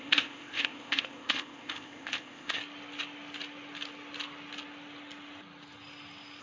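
A regular mechanical ticking, about two to three sharp ticks a second, which stops about four and a half seconds in, over a steady low hum.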